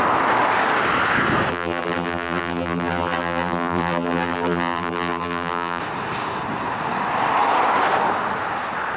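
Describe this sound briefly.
Boeing 787-8 airliner's Rolls-Royce Trent 1000 turbofans on final approach to land.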